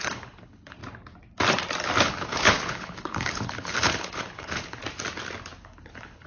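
Clear plastic bag of cassava roots crinkling as it is handled and opened, with a short pause about a second in.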